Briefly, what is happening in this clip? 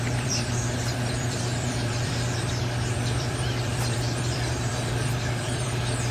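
Many small birds chirping over a steady low hum.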